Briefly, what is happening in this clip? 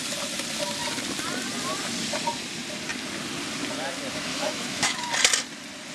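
Ground wet masala paste poured into hot mustard oil in a large aluminium pot, sizzling steadily as it hits the oil.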